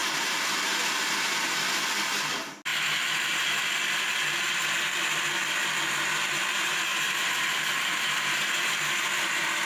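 Electric countertop blender running at full speed, grinding cooked raw mango pulp into a smooth purée, with a brief break about three seconds in.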